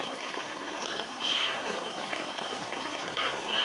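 Rendang spice paste of onion, garlic, chilli and lemongrass frying in hot oil in a large wok, bubbling and sizzling with a steady crackling hiss. Two short high-pitched chirps stand out, about one and a half seconds in and again near the end.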